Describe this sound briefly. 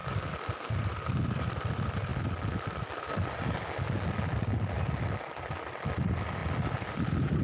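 Heavy rain pattering on an umbrella held overhead, with wind buffeting the microphone in low rumbles that come and go.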